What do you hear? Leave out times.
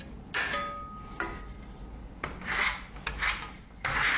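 Steel Venetian trowel scraping across a sample board in several sweeping strokes, spreading a thin layer of matte pearlescent decorative coating.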